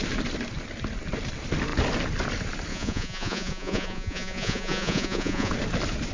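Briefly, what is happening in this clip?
Mountain bike rattling down a rocky, leaf-covered trail: a dense, continuous clatter of quick knocks and clicks from the bike going over rock and roots, over a steady low rush of wind on the microphone.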